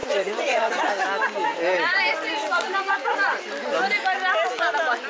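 Several people talking over one another at close range, a jumble of overlapping voices.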